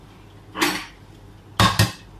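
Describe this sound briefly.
Raw eggs tapped and cracked on the edge of a glass mixing bowl: scattered light clicks and shell crunches.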